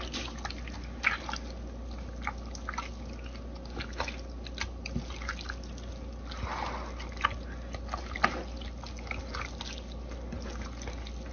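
Hands squishing a thick ginger-lemongrass marinade paste into raw chicken thighs: faint, irregular wet squelches and sticky smacks, with a couple of sharper smacks about seven and a half and eight and a half seconds in.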